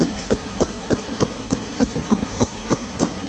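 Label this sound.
ticking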